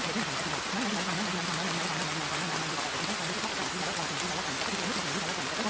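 Steady hiss of masking noise with a faint, low voice wavering beneath it: the buried affirmations of a subliminal track.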